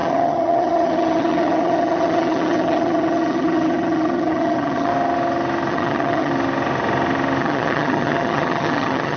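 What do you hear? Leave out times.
Large Hitachi tracked wood chipper running hard: a loud, steady machine drone with several whining tones that shift in pitch a few times, over a rough grinding noise.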